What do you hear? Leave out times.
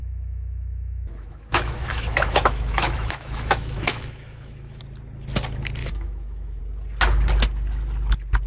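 Car tyre rolling over and crushing soft toys and balloons: a series of sharp cracks, pops and squelches.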